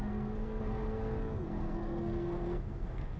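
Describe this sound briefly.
Seat Leon Cupra 280's 2.0-litre turbocharged four-cylinder heard from inside the cabin at speed, over heavy road and tyre noise.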